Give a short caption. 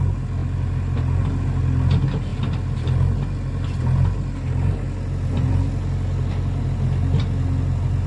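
Diesel engine of a JCB 3DX backhoe loader running steadily at an even speed.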